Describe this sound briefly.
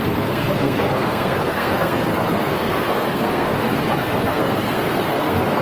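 Steady rush of wind over the microphone of a camera riding on the side of a moving passenger train.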